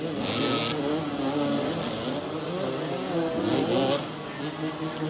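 Several motoball motorcycles revving and accelerating together, their overlapping engine notes repeatedly rising and falling in pitch.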